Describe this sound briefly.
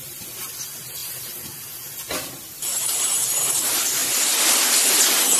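Bottle label de-sleeving machine for 5-gallon water bottles running.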